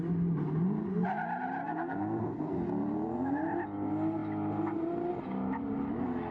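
Drift cars at full throttle mid-run: engines revving, their pitch repeatedly rising and falling as the drivers work the throttle, with tyres squealing underneath. The sound starts abruptly at full loudness.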